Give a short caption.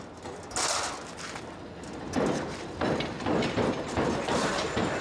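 Vintage tram rolling slowly past.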